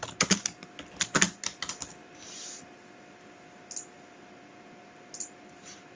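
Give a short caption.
Typing on a computer keyboard.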